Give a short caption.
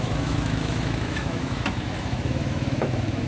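Steady low rumble of an engine running close by.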